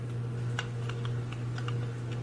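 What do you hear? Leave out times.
Rubber brayer rolling over wet acrylic paint on a gel printing plate, giving a faint, irregular crackle of light tacky clicks as it goes back and forth. A steady low hum runs underneath.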